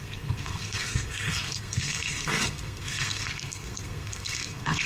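Spoon stirring chopped salad dressed with mayonnaise in a glass bowl: faint soft squelches and crunches with light clicks, the loudest squelch about two and a half seconds in.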